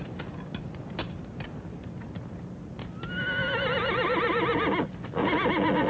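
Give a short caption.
A horse whinnying.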